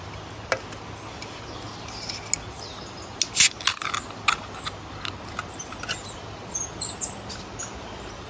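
A handful of sharp clicks and knocks, loudest in a quick cluster about three and a half seconds in, with faint bird chirps in the background.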